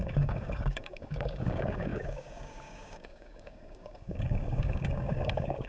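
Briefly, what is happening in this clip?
Scuba diver breathing through a regulator underwater.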